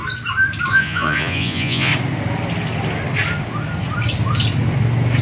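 Many caged birds calling at once: runs of short, evenly spaced notes mixed with high chirps and squeaks.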